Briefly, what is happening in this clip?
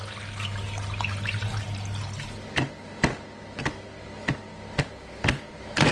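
Small tilapia being gutted and washed by hand on a wet tiled floor: first a knife clicking and scraping against the fish.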